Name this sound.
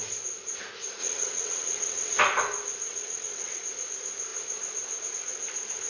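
pan and ladle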